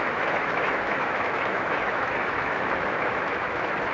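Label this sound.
applause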